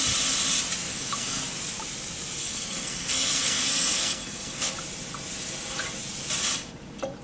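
Water running from a sensor-activated faucet into a stainless steel sink, splashing over hands and forearms as they are wetted for a surgical scrub. It swells louder twice and cuts off sharply about six and a half seconds in.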